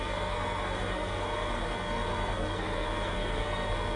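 A steady low machine hum with a constant hiss underneath, holding at an even level throughout.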